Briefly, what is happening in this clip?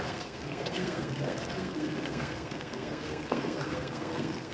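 Prawn and Malabar spinach curry sizzling and bubbling in a pan while a wooden spatula stirs it, with a few light knocks and scrapes of the spatula against the pan.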